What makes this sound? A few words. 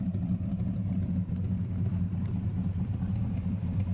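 car engine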